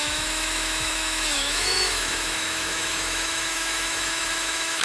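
Power drill running with a small bit, deburring the safety-pin holes of a new inner tie rod. A steady motor whine dips briefly in pitch under load about one and a half seconds in, then recovers, and stops suddenly near the end.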